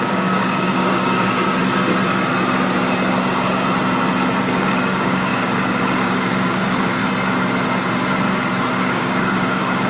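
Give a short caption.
Miyano Kira KSV-35 vertical machining center running with a steady hiss and low hum.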